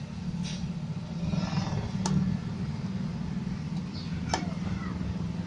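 Pliers working on the leads of a replacement filter capacitor on a CRT TV's circuit board: three faint, sharp clicks, the clearest about two seconds in, over a steady low hum.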